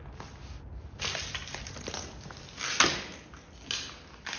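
Footsteps crunching over broken glass and debris on the floor, a series of irregular crunches starting about a second in.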